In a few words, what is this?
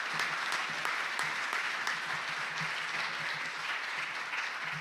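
audience applause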